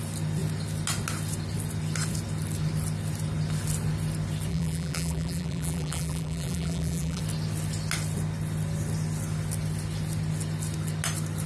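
A plastic spoon pressing and levelling a soft, mashed tofu and chicken mixture in a stainless steel bowl, with about seven sharp clicks where the spoon knocks the bowl. A steady low hum runs underneath.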